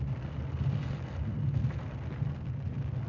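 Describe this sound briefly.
Heavy rain beating on a moving car, heard from inside the closed cabin, over the steady low rumble of the car driving. The rain swells louder a few times.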